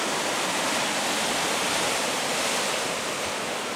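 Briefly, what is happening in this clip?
Storm surf breaking and washing below a pier.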